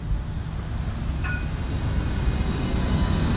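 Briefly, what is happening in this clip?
Alstom Citadis 302 electric tram running along the track close by.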